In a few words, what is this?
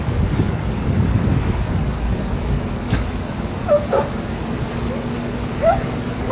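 animal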